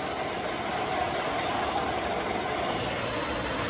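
Steel Vengeance hybrid roller coaster (steel track on a wooden structure), its train running on the track with a steady, dense mechanical noise.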